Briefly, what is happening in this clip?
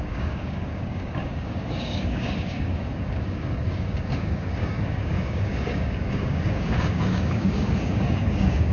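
Slow-moving freight cars being shoved past on the adjacent track: steel wheels rumbling over the rails, with a few faint short squeaks.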